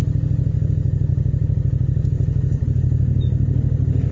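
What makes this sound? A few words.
motorcycle engine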